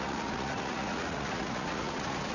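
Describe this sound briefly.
A spoken launch countdown.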